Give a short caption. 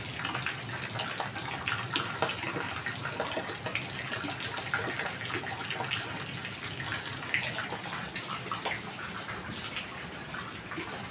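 Heavy rain falling steadily, with water running and dripping off the tiled porch roof in many small splashes.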